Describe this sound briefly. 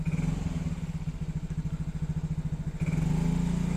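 Small motorcycle engine running at low speed with a fast, even low pulsing.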